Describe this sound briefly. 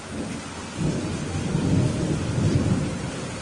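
Steady rain with thunder.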